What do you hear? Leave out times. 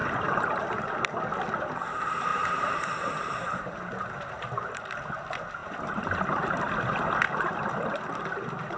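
Scuba regulator breathing underwater.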